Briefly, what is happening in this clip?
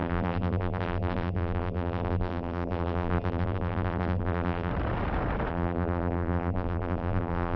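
Wind rushing over the microphone of a camera mounted on a hang glider in flight: a loud, steady roar of airflow buffeting the mic.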